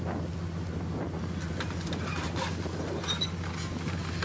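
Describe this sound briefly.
Caterpillar crawler bulldozer's diesel engine running under load with a steady low drone, as its rear ripper shank tears through packed earth and concrete rubble, with scattered cracks and clatter of breaking debris.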